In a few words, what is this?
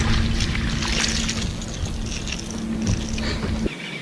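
fish splashing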